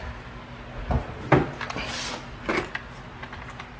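A few knocks and clunks of things being handled and shifted, with light scraping between. The loudest clunk comes about a second in, and another follows over a second later.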